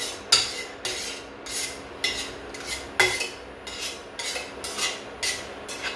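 Metal utensil stirring in a bowl, clinking and scraping against its side in uneven strokes about twice a second.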